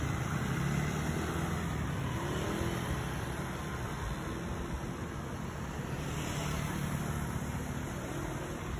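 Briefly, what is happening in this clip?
Road traffic noise from passing cars and motor scooters, a steady low rumble with no single event standing out, heard from a bicycle riding alongside.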